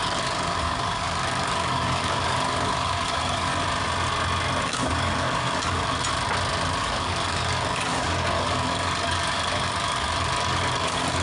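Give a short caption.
Small electric drum mortar mixer running with a steady hum, while a shovel scrapes and knocks through sand and cement now and then.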